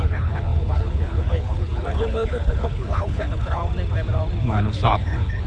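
Road traffic at a busy roundabout: the steady low rumble of cars and motorbikes passing, with people talking over it.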